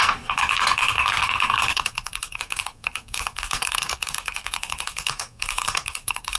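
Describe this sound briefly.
Continuous typing on a stock Keychron Q60 mechanical keyboard with a gasket-mounted aluminium case and Gateron G Pro Red linear switches: a dense, steady run of keystroke clacks.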